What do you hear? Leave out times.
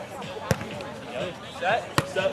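A volleyball being played in a sand volleyball rally.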